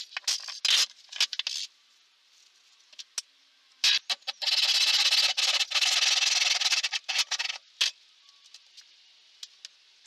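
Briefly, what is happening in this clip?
Tools and MDF parts being handled on a workbench.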